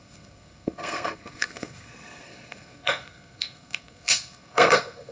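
A highlighter's felt tip swishes briefly across paper about half a second in. Then come a run of sharp plastic clicks and snaps, the loudest in the middle: highlighter caps being pushed on and pulled off.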